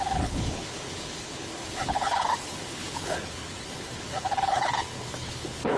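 Short nasal duck quacks, three bouts about two seconds apart, the middle one the strongest. A sudden loud bang comes near the end.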